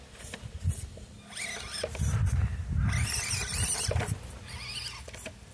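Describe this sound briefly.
Axial SCX24 Gladiator mini RC crawler's small electric motor and gears whining in short spurts.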